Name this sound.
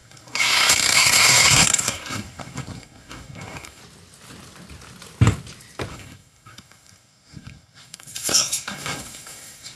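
rotary hammer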